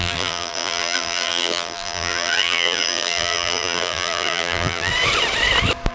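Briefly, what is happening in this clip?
Small electric motor and gearbox of an Axial Wraith RC rock crawler whining, the pitch rising and falling as the throttle is worked over rocks, with low rumbling gusts on the microphone.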